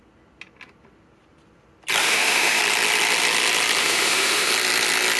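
Two cordless impact drivers hammering at the same time, a Masterforce Boost and a SKIL PWR CORE 20, driving a 5-inch ledger lock and a 4-inch timber lock structural screw into a wooden beam. After a few faint clicks, they start together about one and a half seconds in and keep up a loud, steady rattle.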